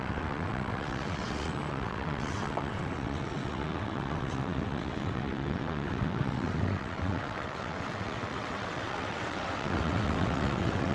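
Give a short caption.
Freight train cars rolling across a rail bridge, a steady rumble mixed with road traffic. The sound drops briefly.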